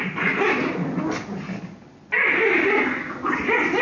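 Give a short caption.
Two Pomeranians barking and yapping at each other in several short bouts while play-fighting.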